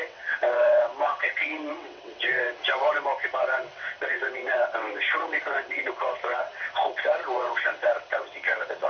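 Continuous speech heard over a phone-quality line: the voice sounds thin, with no high end. Right at the end a fuller, nearer voice breaks in with 'khob'.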